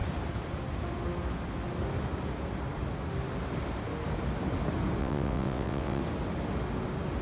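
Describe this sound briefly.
Sea waves breaking on a sandy beach.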